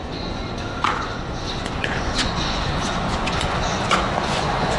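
Pickleball rally: paddles striking the plastic ball, a sharp pop about once a second, over a steady low rumble.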